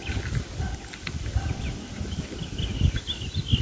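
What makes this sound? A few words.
bird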